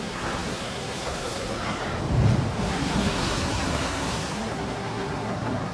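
Sea wash and wind rushing steadily, with one dull thump about two and a half seconds in. A steady low hum comes in near the end.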